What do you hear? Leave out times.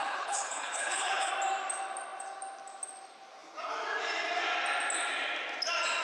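Futsal players' voices calling out across a reverberant indoor sports hall, with the occasional sharp thud of the ball being kicked or bouncing on the wooden floor.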